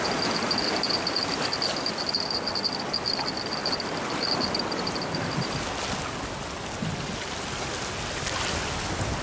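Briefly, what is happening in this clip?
Small waves washing against the shore, with some wind on the microphone.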